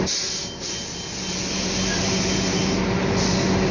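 A heavy vehicle's engine running steadily, with a loud hiss of released air starting suddenly about a quarter second in and lasting nearly three seconds, then a second, shorter hiss near the end.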